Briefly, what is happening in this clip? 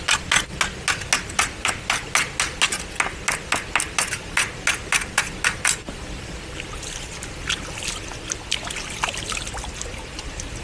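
A stone hammering a flat piece of tin sheet on a rock.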